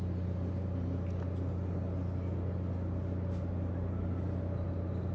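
Cargo ship's engines running at a steady pace, a constant low hum with a fainter higher tone above it, as the ship makes ready to leave the berth.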